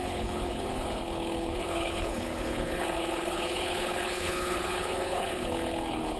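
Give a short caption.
Improved Production race car's engine heard from inside the cockpit under hard driving on track, its pitch climbing through the gears and falling as the driver lifts and shifts down for corners.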